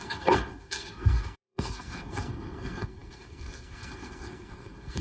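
Hands handling a silk bag and a cloth dust bag from a card-case box. There is a short sharp rustle about half a second in, a soft thump a little later, and a brief moment where the sound cuts out entirely, then faint rustling of cloth.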